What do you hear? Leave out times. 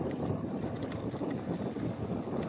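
Wind rushing over a chest-mounted action camera's microphone during a fast mountain-bike descent, mixed with the steady rumble of the bike's tyres rolling over a dirt and gravel track.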